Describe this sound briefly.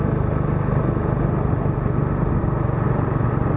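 Motorcycle engine running steadily while riding, with wind and road noise.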